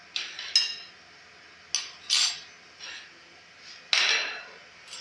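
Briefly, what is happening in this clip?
A steel spoon clinking and scraping against a bowl and plates, and dishes being set down on a tiled counter. They come as a string of separate clinks and knocks, one with a short ring.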